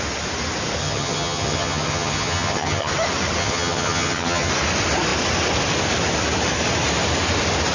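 A steady rushing noise, like running water or wind, growing gradually louder throughout, with a few faint brief pitched sounds about three seconds in.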